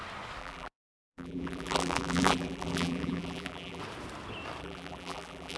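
Footsteps on a dry forest floor of pine needles, dirt and stones, as a hiker walks away. About half a second in there is a brief moment of dead silence.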